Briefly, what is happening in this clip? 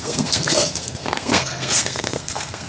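A Labrador and a Pakistani bully dog play-fighting, the bully mouthing the Labrador's head, with scuffling and rustling noises.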